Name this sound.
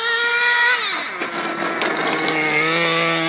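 RC nitro engine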